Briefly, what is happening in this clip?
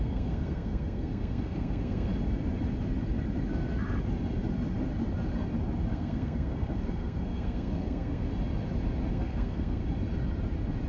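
Norfolk Southern freight train's covered hopper cars rolling past: a steady rumble of steel wheels on rail.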